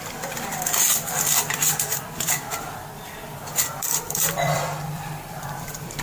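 A dog eating chicken and gravy with roti from a steel plate: irregular wet chewing and licking clicks, coming in small clusters.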